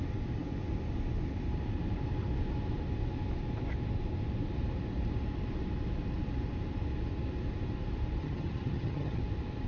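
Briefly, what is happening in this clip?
Steady cabin noise of a jet airliner: a low rumble of engines and airflow with a thin steady whine over it, heard from a window seat on the approach to landing.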